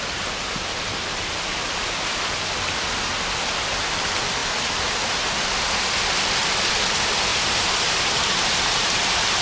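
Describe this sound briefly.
Water pouring over low concrete weirs in a drainage canal.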